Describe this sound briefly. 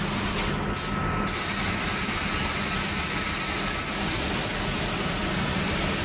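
Air spray gun spraying automotive paint onto a car body: a steady hiss of atomised paint and air, broken by a few short pauses.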